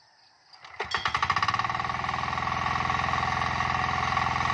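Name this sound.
hand tractor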